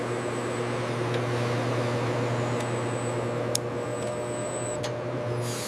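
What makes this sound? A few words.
machinery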